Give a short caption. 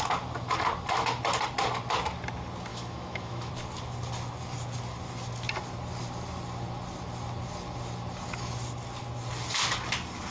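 Mini paint roller being worked over a door's panels.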